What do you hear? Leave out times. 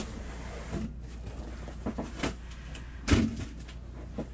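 Cardboard card boxes being handled and set down on a table: scattered soft knocks and cardboard rubs.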